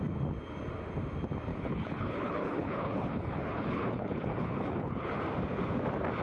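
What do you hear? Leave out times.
Boeing 727-200's three Pratt & Whitney JT8D turbofans at takeoff power on climb-out.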